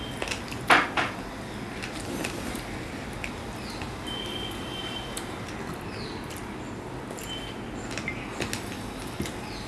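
Eating sounds from hand-eating chicken biryani: fingers working rice on a plate and mouth smacks while chewing, as scattered small clicks over a steady low hiss, with two louder clicks a little over half a second in.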